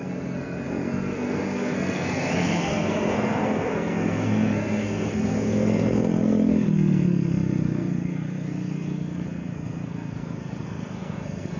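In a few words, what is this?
level crossing bell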